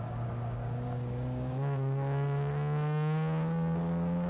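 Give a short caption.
Saloon race car engine running hard at racing speed.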